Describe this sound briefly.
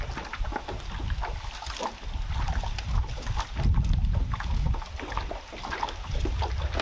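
Footsteps on a floating bamboo raft: many light knocks and clatters of bamboo poles, with water lapping and sloshing under them. Gusts of wind rumble on the microphone, swelling and fading several times.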